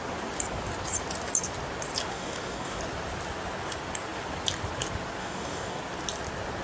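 A person eating chow mein noodles with a fork: chewing and slurping, with a scattering of short, sharp clicks, over a steady background hiss.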